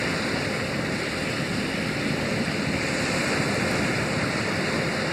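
Steady wind and river water noise, an even rushing with no distinct events.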